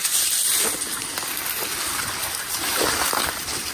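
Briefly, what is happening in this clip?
Footsteps and rustling over dry, rough ground, swelling and fading unevenly.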